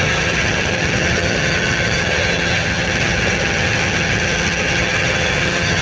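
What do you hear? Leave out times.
Quanum Venture quadcopter's brushless motors and propellers whining steadily as heard from the GoPro riding on it, the pitch drifting up and down as the throttle changes.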